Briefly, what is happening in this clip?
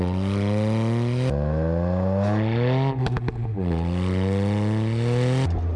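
Ford Fiesta ST Mk8's turbocharged 1.5-litre three-cylinder engine, breathing through a Milltek aftermarket exhaust, pulling hard through the gears. The pitch climbs in each gear and drops back at each upshift.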